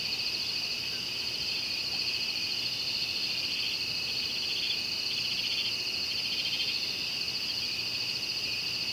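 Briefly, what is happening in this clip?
Night chorus of insects and frogs: a steady, high, continuous trill.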